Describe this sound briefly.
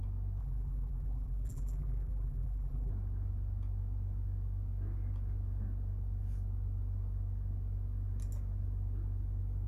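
Steady low rumble and hum that does not change, with a few faint short clicks now and then.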